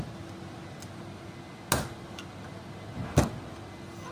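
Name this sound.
screwdriver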